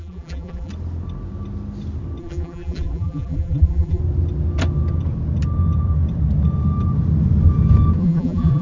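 Road and engine noise heard from inside a moving car's cabin: a steady low rumble that grows louder as the car gathers speed.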